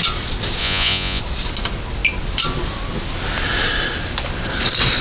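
Small, light clicks and taps of multimeter test probes and hands against a circuit board and workbench, scattered and uneven, with the loudest tap a little before the end.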